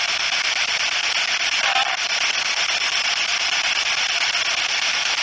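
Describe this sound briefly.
Steady radio-like static hiss with no low end, cut by brief dropouts several times.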